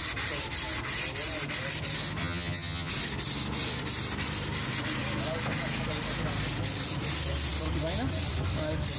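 Car body filler being dry-sanded by hand with sandpaper on a small pad on a car's rear quarter panel: quick, even back-and-forth scratching strokes.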